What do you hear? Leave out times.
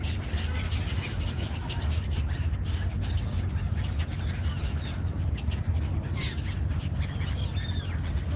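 A flock of gulls squawking and calling as they fly over and around the water.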